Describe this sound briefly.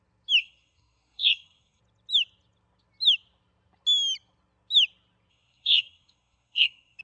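Osprey calling.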